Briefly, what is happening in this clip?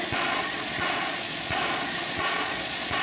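NZR AB-class steam locomotive No. 778 standing in steam.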